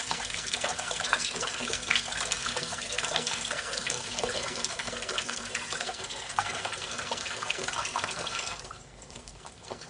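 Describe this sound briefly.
Water pouring from an open wall tap and splashing on a tiled floor, with wet splashes as a soaked dog's coat is scrubbed.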